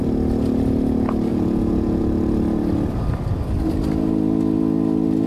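Honda Pop motorcycle's small single-cylinder engine pulling steadily uphill on a dirt road. A little past halfway the steady note breaks up briefly, then settles again.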